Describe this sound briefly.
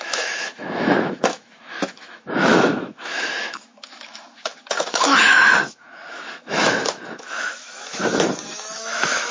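Nerf Modulus motorized flywheel blaster whirring and firing foam darts.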